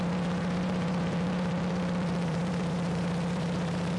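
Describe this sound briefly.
De Havilland Beaver's engine and propeller drone, heard from inside the cockpit in level cruise flight. It is loud and steady.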